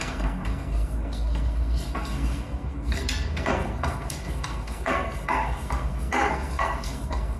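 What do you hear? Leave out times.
Screwdriver working the screws of a wall-mounted picture frame.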